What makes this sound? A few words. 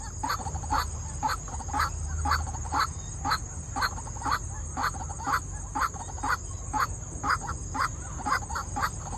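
waterhen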